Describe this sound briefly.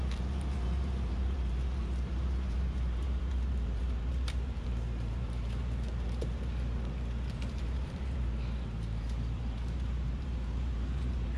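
A heavily loaded log truck's engine runs steadily at low speed, with scattered clicks and knocks.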